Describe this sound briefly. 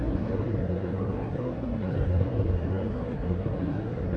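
Steady running noise of a New York City subway F train in motion, heard from inside the passenger car.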